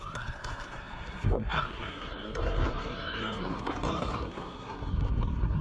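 Electric motor and propeller of an E-flite T-28 RC plane whining as it taxis under throttle: the pitch climbs and levels off near the start, climbs again about one and a half seconds in, and eases down around three seconds. A low rumble runs underneath.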